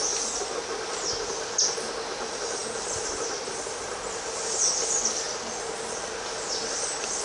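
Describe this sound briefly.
Insects chirping in short, high, buzzy bursts that come and go irregularly, over a faint steady hum.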